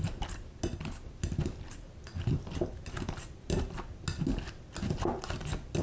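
Metal potato masher pressing fork-tender boiled butternut squash in a glass bowl: soft mashing strokes about one or two a second, several with a light clink of metal against glass.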